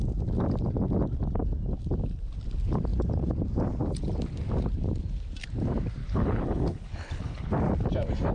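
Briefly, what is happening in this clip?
Wind buffeting the microphone in a steady low rumble, with irregular rustling and knocking from the camera rubbing against clothing and gear.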